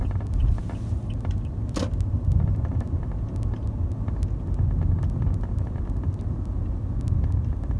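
Car cabin noise while driving: a steady low engine and road rumble, with scattered faint clicks and one brief louder knock about two seconds in.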